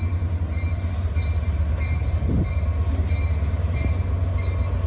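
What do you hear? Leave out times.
Caltrain diesel locomotive approaching and passing close by, its engine rumble building as it nears, with a rapidly repeated high ringing throughout.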